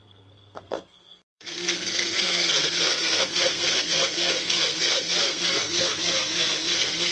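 A couple of short clicks, then, about one and a half seconds in, a small personal blender starts and runs steadily: a loud whir over a low motor hum as it purees mango pulp.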